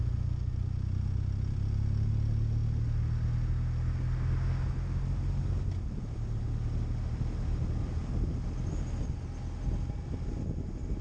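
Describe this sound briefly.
Touring motorcycle engine and road noise while riding.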